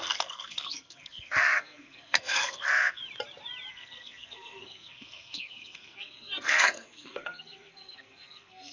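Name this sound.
crow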